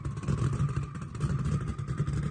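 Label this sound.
boat engine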